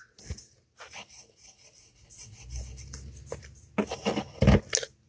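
Pencil scratching on a folded sticky note in short, faint strokes, drawing eyes and a mouth, with a few louder knocks about four seconds in.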